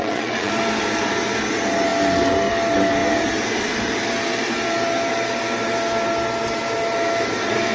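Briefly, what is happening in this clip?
Shark Lift-Away upright vacuum cleaner running with a steady whine as it sucks up pink and purple bits scattered on a rug.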